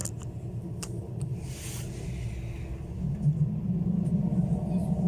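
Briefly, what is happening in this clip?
Running noise inside the cabin of a moving ESh1 (Stadler KISS) double-deck electric train: a steady low rumble from wheels and running gear, with a few sharp clicks.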